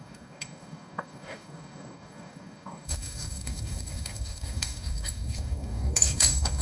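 Steel parts of a brake caliper wind-back tool clinking and tapping against each other and the caliper, a run of sharp ringing metallic clicks over about two seconds near the end, over a low steady hum. Before that come a few faint small clicks of the tool pieces being handled.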